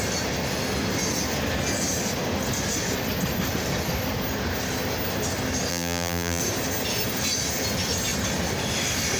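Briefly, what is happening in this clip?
Empty coal hopper cars of a freight train rolling past, with the steady rumble of wheels on rail and faint high wheel squeal.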